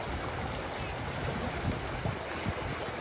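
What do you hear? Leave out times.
Shallow river water rushing and babbling over a stony bed in small rapids: a steady, even rush.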